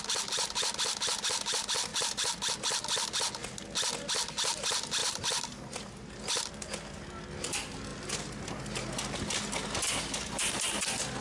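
Airsoft electric gun (AEG) firing on full auto: a long rapid burst of about nine shots a second over a motor whine, broken briefly partway through, then a short burst. Fainter bursts follow in the second half.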